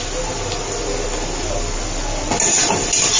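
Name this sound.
frying onions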